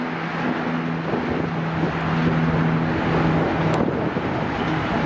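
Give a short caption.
The four Rolls-Royce Trent 970 turbofans of an Airbus A380-841 at takeoff thrust as it begins its takeoff roll.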